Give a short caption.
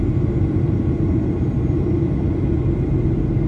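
Steady in-flight cabin noise of a Boeing 737-800 heard from a window seat beside the engine: the deep drone of the CFM56-7B turbofan and airflow rush, with a faint steady whine.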